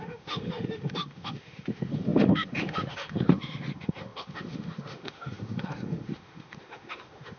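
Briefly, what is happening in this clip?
Canada geese honking over and over, many birds calling at once, with a few louder bursts of low rumbling noise in between.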